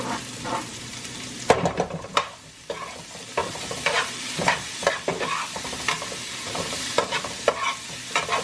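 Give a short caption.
Sliced bell peppers and onions sizzling in a hot frying pan, with a utensil scraping and clacking against the pan as they are stirred. The stirring starts sparse.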